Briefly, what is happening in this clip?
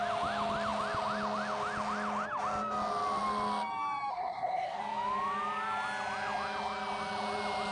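Several fire-truck sirens sounding together as a column of fire engines passes, overlapping each other. Wails rise and fall, some switch to a fast yelp, and one long tone falls slowly throughout.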